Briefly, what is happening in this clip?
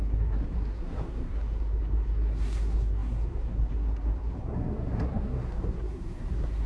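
Wind rumbling on the microphone over the steady noise of a fishing boat at sea.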